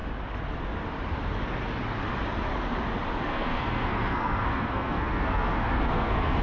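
Road traffic on a city street, engine and tyre noise of passing cars, growing steadily louder as vehicles approach.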